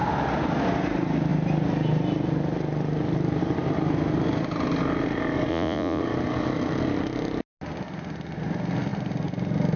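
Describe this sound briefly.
Roadside traffic: motorcycle and car engines running and passing, with a few short horn toots.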